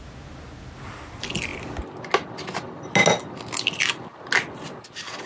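Eggshell cracked on the rim of a glass mixing bowl: a sharp tap with a short glassy ring about two and a half seconds in, among smaller crunches and clicks as the shell is pulled apart.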